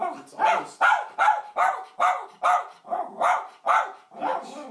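A dog shut in a wire crate barking loudly and non-stop, about two to three sharp barks a second. It is the distressed barking of a dog left home alone with strangers.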